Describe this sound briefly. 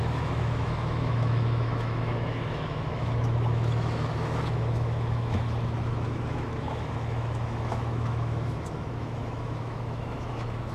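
A small sailboat's motor running steadily under way, a constant low drone. The wind has died, so the boat is motoring instead of sailing.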